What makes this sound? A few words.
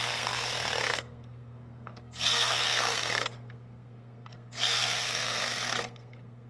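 cordless ratchet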